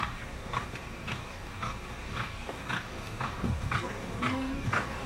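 Quarter Horse mare's hoofbeats on arena dirt under saddle, faint and steady at about two strikes a second.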